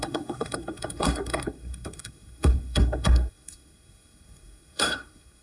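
Metal fork and knife clicking and tapping on a ceramic plate while cutting pancakes: faint irregular clicks, a few sharper taps in the first half, and one more about five seconds in.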